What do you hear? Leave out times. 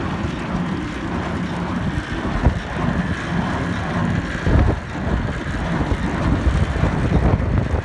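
New Holland 940 conventional small square baler running, driven from a tractor's power take-off, with a steady engine drone under a rhythmic mechanical clatter from the baler's mechanism.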